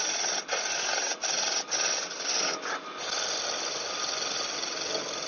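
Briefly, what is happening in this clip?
A hand-held turning tool cutting a large wooden spindle spinning on a wood lathe: a continuous rough shaving and scraping noise, broken by several brief pauses.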